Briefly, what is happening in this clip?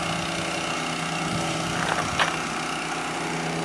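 Near quiet.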